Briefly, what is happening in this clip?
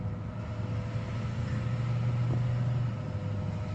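Pickup truck's engine running under light throttle as the truck pulls away and gathers speed, heard from inside the cab with road noise.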